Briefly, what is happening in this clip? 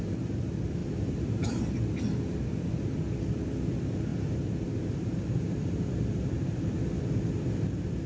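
Cabin noise of an Embraer 190 taxiing, heard from a passenger seat: a steady, loud drone from its General Electric CF34-10E turbofans and the airframe, with a faint steady hum.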